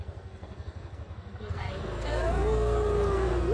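A motor vehicle engine running close by with a fast low throb, growing louder about two seconds in. Over it, a drawn-out voice tone holds, then swoops up and back down near the end.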